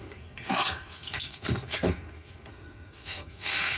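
A few light knocks and clicks of handling, then two short hissing bursts from an aerosol spray-paint can near the end.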